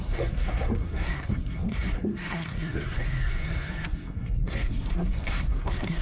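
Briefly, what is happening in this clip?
Wind buffeting the microphone and small waves slapping against the hull of a small boat on open water, with scattered light knocks and brief hissing gusts.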